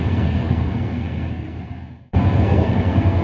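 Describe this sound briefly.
Steady low rumble of a VR electric intercity train running at speed, heard from inside a carriage.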